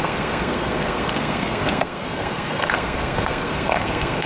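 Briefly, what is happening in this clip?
Steady hiss with scattered small clicks and rustles close to the microphone.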